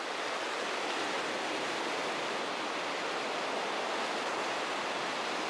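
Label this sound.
ocean waves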